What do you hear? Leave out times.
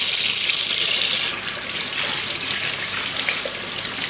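Kitchen tap running steadily into a stainless steel sink, the stream splashing over plastic parts being rinsed under it. Its sound briefly changes a few times as hands and parts move in and out of the stream.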